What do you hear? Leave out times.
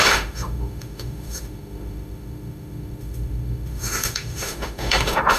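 Glossy catalog page being turned over.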